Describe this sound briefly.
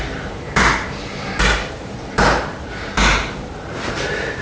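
A man beating his bare chest with his fist.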